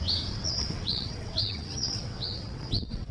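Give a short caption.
Songbirds chirping in a tree.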